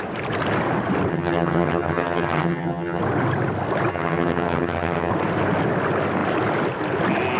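River water splashing and churning as a wildebeest struggles in the grip of a Nile crocodile.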